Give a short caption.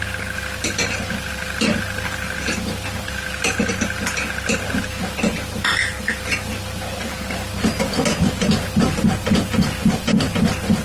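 Small metal clicks and taps from handling toy steam engines and a small oil can.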